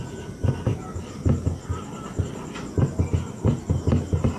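Marker pen writing on a whiteboard: a run of faint, irregular short strokes, denser in the second half.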